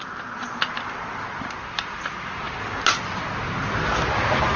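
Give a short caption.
Handling noise from a small plastic portable cassette recorder being turned over and put down on a workbench: light clicks and taps.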